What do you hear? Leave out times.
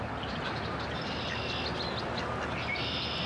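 Mallards quacking in short repeated calls, with sharp clicks of bills pecking birdseed off gravelly ground.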